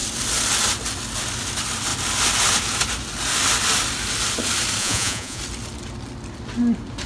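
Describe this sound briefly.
A plastic bag crinkling and rustling as it is worked out from around an engine's oil filter, where it caught the oil from the old filter.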